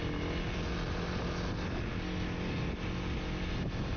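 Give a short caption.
Dual-sport motorcycle engine running on a gravel road, its pitch rising and falling with the throttle, under wind noise on the microphone.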